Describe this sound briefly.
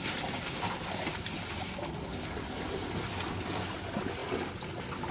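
Steady wind and lapping water around a boat.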